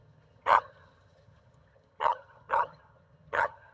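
A dog barking: about five short, sharp barks at irregular intervals, two of them close together in the middle.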